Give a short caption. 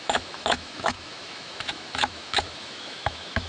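Hatchet chopping into a fresh log, hewing a flat face on it.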